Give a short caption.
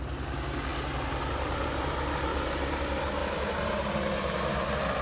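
Helicopter flying in and landing.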